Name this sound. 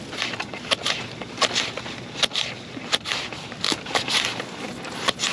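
knife chopping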